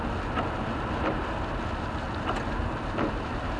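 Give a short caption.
Steady road and tyre noise inside a moving car on a country road.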